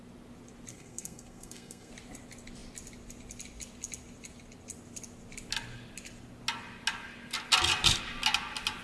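Irregular clicking and ticking of small hard objects, with a faint metallic ring. It starts sparse and grows denser and louder from about five and a half seconds in.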